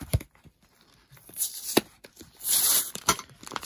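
Cardboard backing of a Pokémon card blister pack being torn open in several ripping pulls from about one and a half seconds in, the loudest near three seconds, after a few sharp clicks of the plastic blister being handled.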